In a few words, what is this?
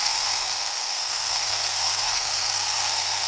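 hiss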